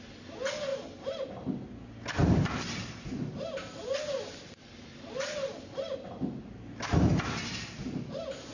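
Stamping press with a one-bar transfer system running in automatic cycle. The transfer drive gives short whines that rise and fall in pitch, in pairs, mixed with hissing and heavy thuds from the press strokes. The whole cycle repeats about every two and a half seconds.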